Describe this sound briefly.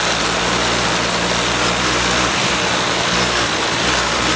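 Quad bike engine running steadily under way across sand.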